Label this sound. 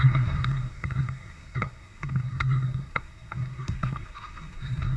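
traffic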